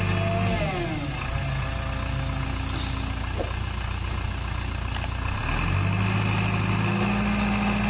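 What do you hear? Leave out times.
Diesel engine of a self-loading concrete mixer running under load as the machine drives up onto a flatbed truck.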